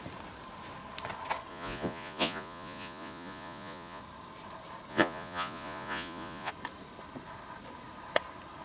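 Scattered sharp clicks and ticks at irregular intervals, a few much louder than the rest, over a faint steady hum.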